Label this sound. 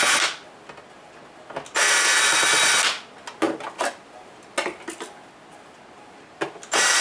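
cordless drill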